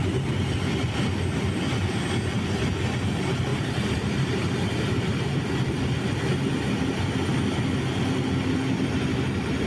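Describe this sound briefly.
Steady, loud engine drone and cabin noise of an aircraft in flight, heard from inside the aircraft.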